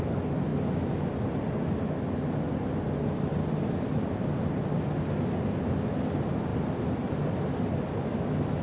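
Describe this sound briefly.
Steady wind and water noise with a faint low engine hum from ships on the water.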